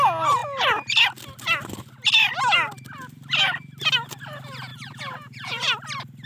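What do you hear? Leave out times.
A flock of young grey francolins, Deccani–Irani cross chicks, calling: many short, sharp chirps and squeaks overlapping in rapid runs.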